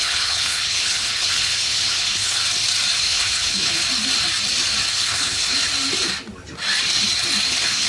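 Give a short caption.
Toy gearbox motor of a Zoids Death Stinger scorpion model whirring and clicking steadily as it walks, driven from a wired remote control.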